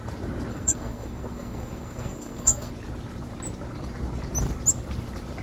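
Small songbirds giving short, very high chip notes, about seven scattered through, three of them sharper and louder than the rest. A faint steady low hum lies underneath.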